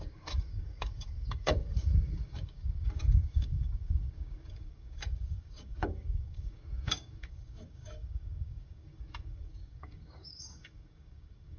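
Scattered sharp clicks and clinks of parking brake cable hardware being handled, over a steady low rumble. A short high bird chirp sounds near the end.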